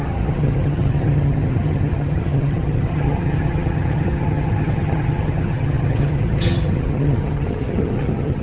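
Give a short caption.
Mercedes-Benz O530 Citaro Facelift city bus heard from inside while riding.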